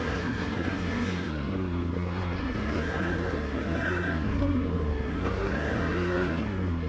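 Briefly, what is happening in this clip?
Can-Am Renegade ATV's V-twin engine running under way, its revs rising and falling again and again as the throttle is opened and eased off.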